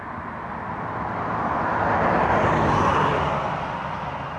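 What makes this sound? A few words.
vehicle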